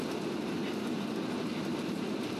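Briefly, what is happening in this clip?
Airliner cabin noise heard from a window seat during landing.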